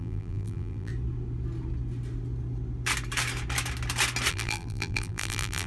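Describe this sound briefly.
A ladle clinking and scraping against a pot while stirring cut squash in water.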